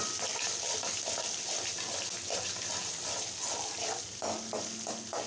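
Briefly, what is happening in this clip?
Chopped onions, green chillies and curry leaves sizzling in oil in a metal kadai, with a metal spoon scraping and clinking against the pan in several spells of stirring.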